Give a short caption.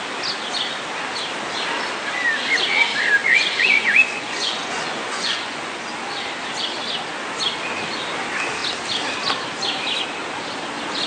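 Small birds chirping over steady outdoor background noise.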